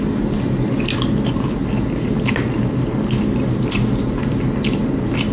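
Close-miked eating sounds: a person chewing and biting stewed chicken and rice, with a handful of short sharp mouth clicks, the loudest about two and a half seconds in.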